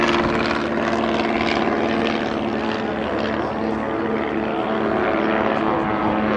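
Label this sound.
propeller aircraft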